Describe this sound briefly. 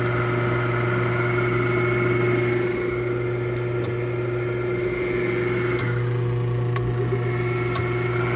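Hot tub pump motor running with a steady low hum and a higher whine that comes and goes.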